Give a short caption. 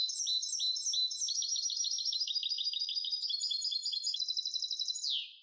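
European goldfinch singing one long unbroken phrase of fast, repeated twittering notes, high-pitched and clear, ending with a falling note just before it stops.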